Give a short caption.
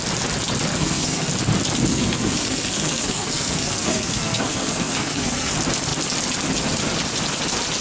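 Heavy rain pouring steadily.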